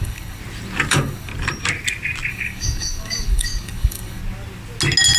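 Small sea snail shells clinking against each other and a ceramic bowl as they are handled, a few light clinks and then a louder clatter of several clinks about four and a half seconds in.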